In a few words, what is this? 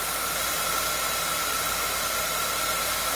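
heat gun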